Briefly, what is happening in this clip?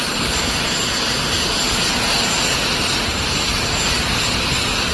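Jet aircraft engines running at a steady level on an airfield: an even, unchanging rush of noise with a constant low hum under it.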